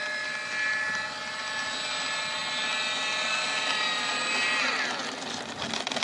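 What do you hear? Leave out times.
Electric motor and propeller of a Parkzone P-47 RC model plane whining as it taxis on the ground.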